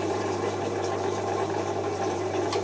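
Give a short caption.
Hoover Optima OPH714D washing machine's drum motor turning the load of towels with a steady hum as the final spin begins.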